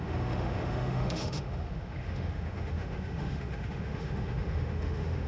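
Steady low rumble of a car's engine and tyres heard from inside the cabin while rolling slowly, with a brief hiss about one and a half seconds in.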